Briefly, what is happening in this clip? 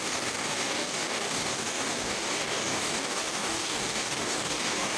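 Floodwater rushing along a street in a steady, even rush.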